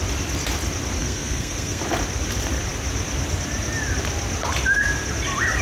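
Steady high-pitched insect drone with a slight pulse, with a few short falling bird whistles and a brief bird chirp about five seconds in, the loudest moment. A few sharp taps sound through it.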